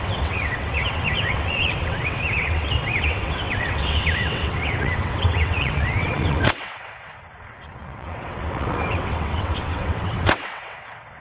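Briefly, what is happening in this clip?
Small birds chirp over a low outdoor rumble.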